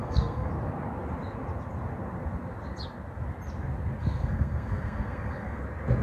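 Small birds giving short, high chirps now and then, about six in all, over a steady low outdoor rumble.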